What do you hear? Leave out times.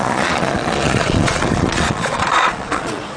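Skate wheels rolling over smooth concrete, with four sharp clacks spread through the run.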